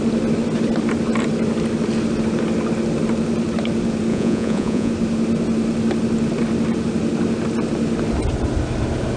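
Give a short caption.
Water rushing and lapping along the hull of a small sailboat under way, over a steady low hum.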